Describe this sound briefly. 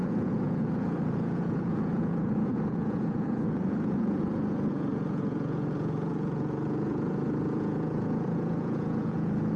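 Honda CB400SS's single-cylinder four-stroke engine running while riding, heard from the rider's seat, its pitch rising and falling gently with the throttle.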